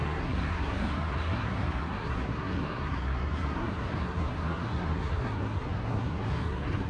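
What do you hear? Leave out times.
Freight train tank cars rolling past: a steady, heavy rumble of steel wheels on rail.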